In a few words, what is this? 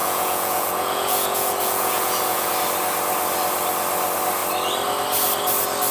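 airbrush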